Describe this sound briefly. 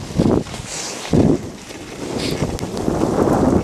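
Skis sliding and scraping over snow on a downhill run, a continuous rough hiss mixed with wind on the microphone and scattered sharp clicks.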